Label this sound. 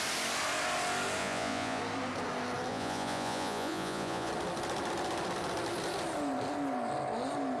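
race car engine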